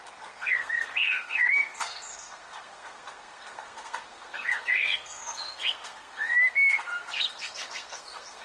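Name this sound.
bird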